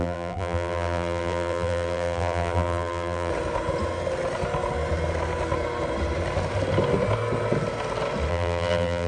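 Electric hand mixer running steadily with a constant motor whine, its twin beaters churning through wet pumpkin cookie batter in a glass bowl.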